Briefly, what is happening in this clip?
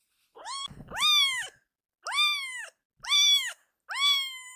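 A baby tabby kitten crying loudly, high meows that rise and fall in pitch.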